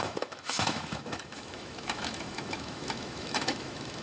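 A handful of sharp clicks and knocks, the loudest a little under a second in, from plastic VHS cassettes and cases being handled and set down on a wooden surface.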